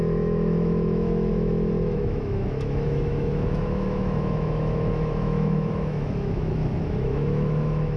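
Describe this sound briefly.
Polaris RZR side-by-side's twin-cylinder engine running steadily under load at about 4,500 rpm, heard from the cab.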